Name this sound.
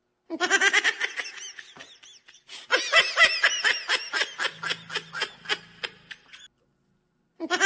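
laughter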